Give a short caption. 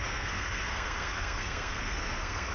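Jet noise from a taxiing Airbus A330-300's Rolls-Royce Trent 700 engines: a steady rushing roar with a deep low rumble, slowly fading as the airliner rolls past.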